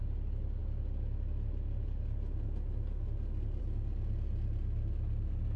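Motorhome's diesel engine idling with a steady low rumble, heard inside the coach; it is kept running to power the slide-outs while they are drawn in.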